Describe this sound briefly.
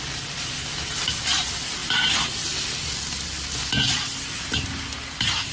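Seafood spaghetti being stir-fried in a hot wok: a steady sizzle.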